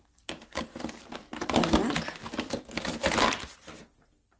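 Cardboard advent calendar box being pried and torn open by hand: a run of rustling, scraping and tearing card for about three seconds, loudest near the end, then it stops.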